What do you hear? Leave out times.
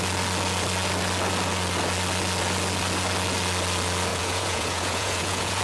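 Boat engine running steadily at speed, a constant unchanging drone, with the rush of water and spray along the hull.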